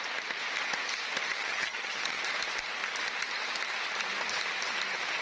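Large audience applauding: a steady, dense clatter of many hands clapping at once.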